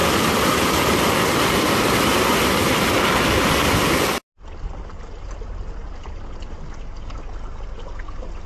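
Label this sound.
rain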